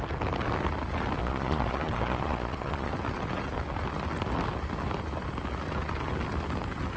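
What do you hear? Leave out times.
Steady road noise of a vehicle driving along a concrete road, tyres on the pavement mixed with a low rush of wind.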